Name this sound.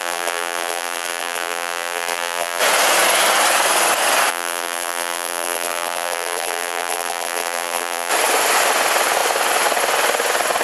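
helicopter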